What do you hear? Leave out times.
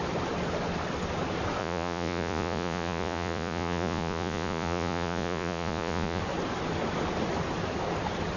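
Small waterfall spilling down a rock face: a steady, even rush of falling water and spray.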